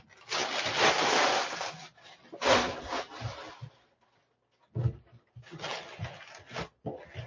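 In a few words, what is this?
packing paper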